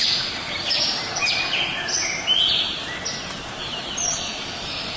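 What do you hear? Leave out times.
Birds chirping and calling over a steady background hiss.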